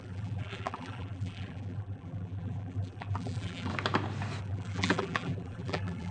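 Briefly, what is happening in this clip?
A cardboard fireworks battery box being handled on a wooden table: scattered taps, scrapes and knocks as it is picked up and turned.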